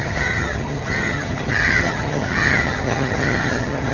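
Crows cawing over and over, a harsh call about every half second. Underneath is the steady low rumble of a Class S9 diesel multiple unit train moving along the platform.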